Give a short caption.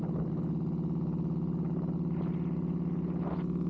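Motorcycle engine running steadily at cruising speed, heard from the rider's seat.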